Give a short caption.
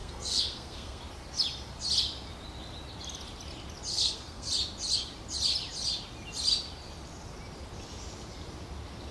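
Small birds chirping: short, sharp chirps in irregular clusters, with a few quiet gaps, over a steady low background rumble.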